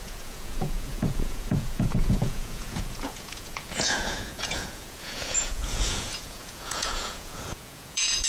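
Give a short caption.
Hand socket wrench ratcheting, with metal clinks and knocks, as the two 17 mm rear brake caliper bracket bolts are loosened and backed out.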